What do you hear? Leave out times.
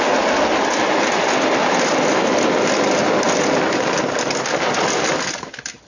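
Dried beans pouring from a sack into a plastic five-gallon bucket: a steady, dense hiss and rattle of beans landing on beans.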